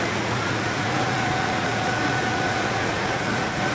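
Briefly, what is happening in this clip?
Woodworking-factory floor noise: a steady machinery hum and hiss.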